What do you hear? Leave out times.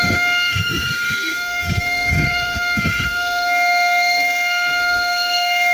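Handheld electric (turbine) paint spray gun running steadily while spraying finish onto wooden ceiling beams: a continuous high-pitched motor whine that wavers in strength.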